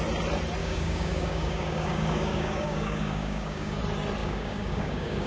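A steady engine drone, holding an even pitch.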